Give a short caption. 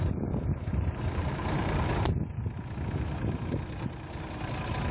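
Engines of cars and lorries idling in a stopped queue of traffic, under a dense rumbling noise of blizzard wind on the microphone.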